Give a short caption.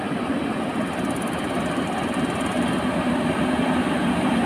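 Indian Railways WAP-7 electric locomotive and its passenger coaches rolling past.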